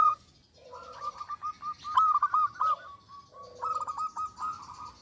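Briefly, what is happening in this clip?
Zebra dove (perkutut) cooing.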